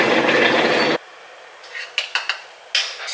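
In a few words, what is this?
glassware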